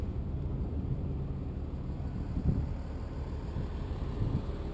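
Freightliner M2 tow truck's diesel engine idling steadily, a low even rumble.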